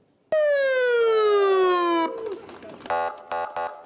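Ambulance siren: one loud wail starting about half a second in, falling steadily in pitch for under two seconds, then cutting off abruptly, followed by quieter short pulsing tones near the end.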